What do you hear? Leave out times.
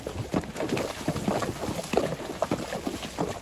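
Horses walking through a shallow, rocky creek: hooves splashing in the water and knocking on the stones in an uneven run of steps.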